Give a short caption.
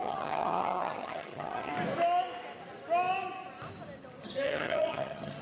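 Indoor basketball game: voices and chatter from people in the gym, with a basketball bouncing on the court, echoing in the large hall.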